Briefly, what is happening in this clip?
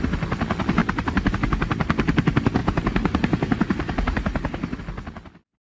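Helicopter rotor chopping with a fast, steady beat, strongest in the low end.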